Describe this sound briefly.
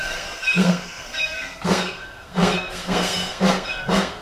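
1910 Vulcan 0-4-0 narrow-gauge steam locomotive getting under way up a steep grade.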